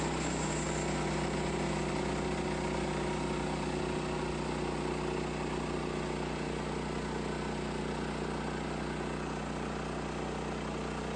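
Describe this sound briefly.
Sawmill engine running steadily while milling boards.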